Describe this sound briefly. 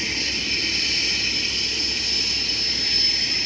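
Single-engine turboprop plane of the Cessna Caravan type running on the ground, with a steady high turbine whine.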